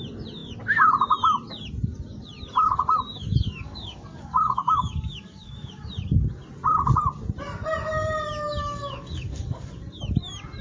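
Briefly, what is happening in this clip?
Zebra dove (perkutut) cooing.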